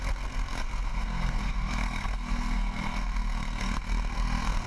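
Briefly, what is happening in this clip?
Racing go-kart engine running hard at race speed, heard from on board the kart; its pitch drops when the driver lifts and brakes into corners, several times, and climbs again as the kart accelerates out.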